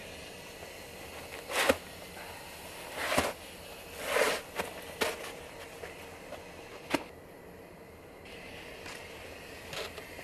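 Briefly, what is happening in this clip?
Scattered wooden knocks and scrapes of flatbread being baked in a brick dome oven: a wooden peel sliding a dough round onto the oven floor.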